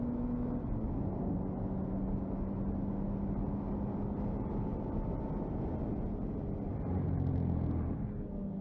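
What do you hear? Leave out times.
Honda Civic's D16Z6 1.6-litre SOHC VTEC four-cylinder engine running hard on track, heard from inside the cabin over road and tyre noise.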